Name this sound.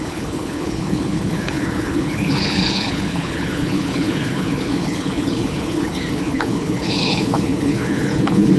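animal calls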